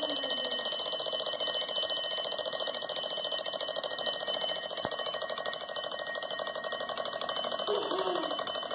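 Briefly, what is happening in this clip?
Old mechanical bell alarm clock ringing without a break, its bell giving a steady, high, metallic ring.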